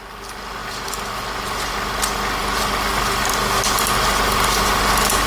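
A steady low hum that fades in over the first two seconds and then holds even, with a few faint clicks.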